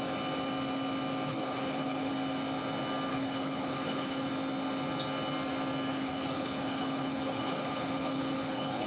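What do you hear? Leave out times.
Cabin noise of a Bombardier CRJ-900 in flight, heard from inside next to the wing: a steady rush of air and engine noise with a constant low drone and several steady whining tones from its rear-mounted GE CF34 turbofan engines.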